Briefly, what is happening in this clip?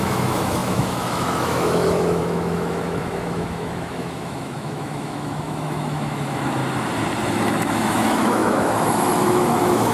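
Road traffic dominated by a heavy diesel fuel tanker truck driving up and past, its engine note stepping in pitch a few times, with other cars and motorbikes going by.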